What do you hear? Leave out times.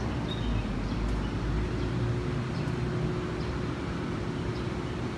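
Street traffic ambience.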